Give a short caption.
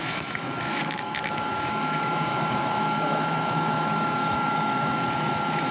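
Steady machine noise with two constant high whining tones, from lab equipment running.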